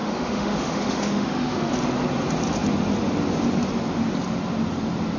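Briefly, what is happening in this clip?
Steady low background rumble.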